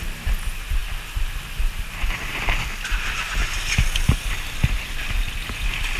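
Riding a bicycle over a rough street: wind buffeting the microphone, with the bike rattling and several sharp knocks around the middle as it goes over bumps.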